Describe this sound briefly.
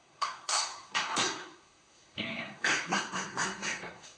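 Laughter in short breathy bursts.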